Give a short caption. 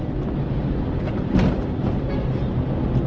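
Car driving.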